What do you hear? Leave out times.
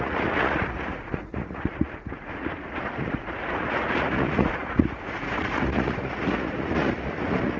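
Wind buffeting the microphone of a camera on a moving bicycle, mixed with the rumble and rattle of the bike's tyres on a rough, patchy tarmac path, with an occasional sharp knock.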